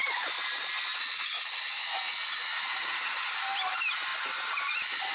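Drill press machining a steel pin: a steady, loud high hiss of metal cutting, with a few short wavering squeals over it.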